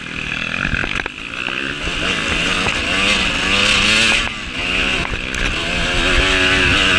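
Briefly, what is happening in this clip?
Off-road racing motorcycle engine running hard, revving up and easing off in repeated surges as it accelerates and shifts, with scattered sharp knocks and clatter.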